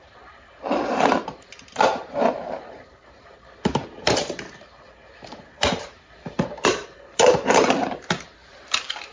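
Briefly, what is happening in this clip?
Hard plastic clacks and knocks from a reacher-grabber tool gripping a toy mini trash bin, tipping it over a plastic wastebasket and setting it back on the tile floor, with the bin's lid flapping.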